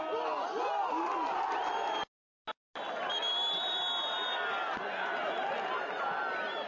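Football stadium crowd with many voices shouting, broken by a sudden short silence at an edit about two and a half seconds in. Just after it, a referee's whistle sounds for about a second.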